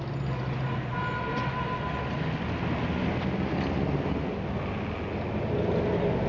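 Single-deck electric tram, a former New York Third Avenue car, running along street track with a steady rumble. A higher whine comes in about five seconds in.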